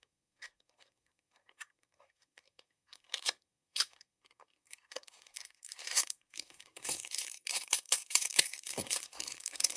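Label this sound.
plastic wrapping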